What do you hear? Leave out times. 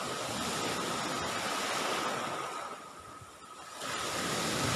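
Sea waves washing up on the shore in two long rushes.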